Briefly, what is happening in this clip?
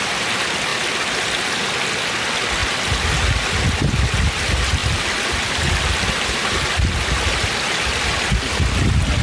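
Creek water spilling over a low rock ledge in a small cascade: a steady, even rushing and trickling. Low rumbles come and go several times over it.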